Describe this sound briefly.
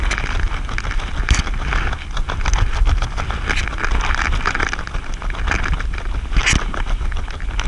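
Wind buffeting the microphone during a descent under an open parachute canopy, a steady low rumble with irregular rustling of the wingsuit and canopy fabric.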